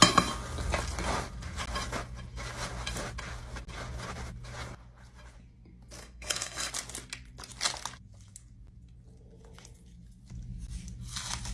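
Crinkling and rustling in short bursts as crisp red rice cereal is poured into a metal pot and stirred, and parchment paper is crumpled, over a low steady hum.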